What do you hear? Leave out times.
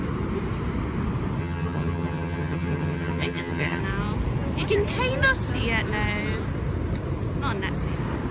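Steady rushing roar of Niagara Falls.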